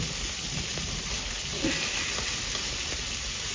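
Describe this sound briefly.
Chicken, sausages and chops sizzling on a charcoal grill grate over hot coals, a steady hiss, with a few soft knocks as tongs move the meat.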